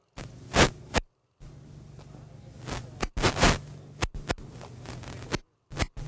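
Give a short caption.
Broken-up, faulty audio track: a low steady hum keeps being cut by loud irregular crackles and short gaps of complete silence, the sign of recording dropouts rather than a clean sound of the helicopter.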